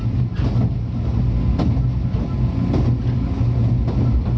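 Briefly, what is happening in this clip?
JR 103-series electric train running at a steady speed, heard from inside the car: a constant low hum under a rapid scatter of wheel clicks over the rail joints.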